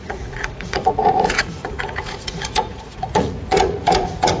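Steel pry bar working a sway bar link free from the front suspension: metal-on-metal clinks and knocks, each with a short ringing tone. They are sparse at first, then come as several sharp knocks in quick succession near the end.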